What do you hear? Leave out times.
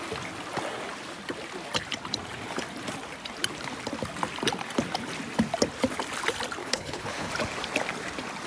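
Sea water splashing and lapping around a plastic sit-on-top kayak as it is paddled, with small waves washing against nearby rocks. Many short, irregular splashes sit over a steady wash of water.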